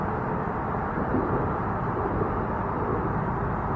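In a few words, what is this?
road traffic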